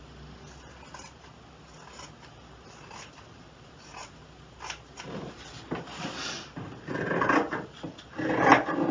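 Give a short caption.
Scissors cutting crisp cotton fabric.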